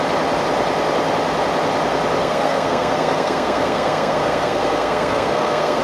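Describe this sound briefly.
Steady engine idling with a constant hum.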